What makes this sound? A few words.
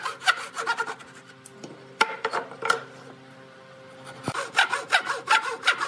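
saw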